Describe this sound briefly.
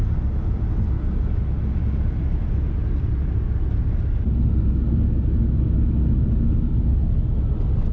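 A few metal knocks and clanks as the Volkswagen Transporter pickup's drop-side is worked open.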